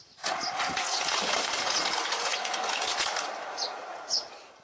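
A homemade screw-cone log splitter's threaded cone bores into a log, and the wood cracks and splinters loudly as the log splits apart. The crackling starts about half a second in and fades away near the end.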